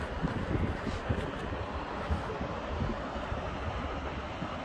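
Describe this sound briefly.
Wind buffeting the microphone in gusty low rumbles over a steady rushing of whitewater from the creek in the canyon far below.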